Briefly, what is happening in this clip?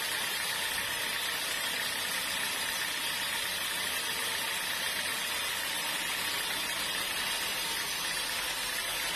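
Band sawmill cutting a teak log: the saw runs steadily as the blade goes through the wood, with a steady high whine over the machine noise.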